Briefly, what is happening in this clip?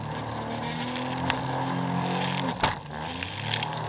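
Jet ski engine running under way, its pitch rising and falling over and over as the throttle and load change across the waves, with wind and spray noise. Several sharp slaps cut through it.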